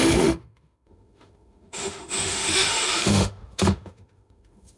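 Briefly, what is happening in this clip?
Cordless power drill driving screws into wood in several short runs, the motor whining briefly each time, with sharp knocks between runs.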